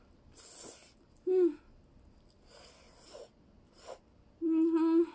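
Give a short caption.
A woman's hissing breaths in and out through the mouth against the heat of habanero shichimi, with three short closed-mouth hums.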